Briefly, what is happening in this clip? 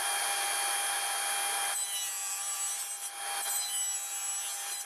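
Table saw running, its blade cutting into the bottom ends of turned wooden chair legs in repeated passes, with spells of the blade spinning free between cuts. The passes widen a slot in each leg to the rocker's thickness.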